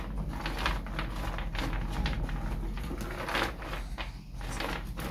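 Raw red-skinned peanuts being spread by hand across a metal baking tin: a soft, irregular rattle of many small clicks as the nuts roll against each other and the tray.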